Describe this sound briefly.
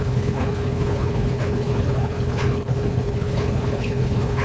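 Steady low hum with faint, irregularly spaced light clicks and ticks over it.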